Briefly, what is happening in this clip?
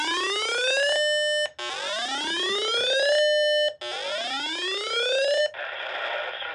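Uniden handheld scanner sounding a weather-alert tone.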